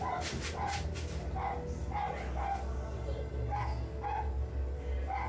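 A dog barking in short, high yelps, about nine of them at uneven gaps, over a steady low rumble.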